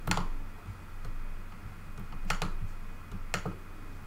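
A handful of sharp, scattered clicks from a computer keyboard and mouse while an article is being pulled up, three of them louder than the rest, over a faint low steady hum.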